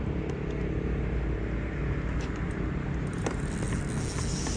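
Steady low engine rumble with a faint hum, with a few light clicks near the end.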